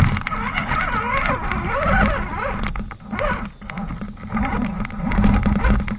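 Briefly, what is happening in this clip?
Electric motor and gears of an RC rock crawler whirring in stop-start bursts as it climbs over sand, rocks and logs, with tyres and chassis scraping and knocking, heard up close from a camera on the truck.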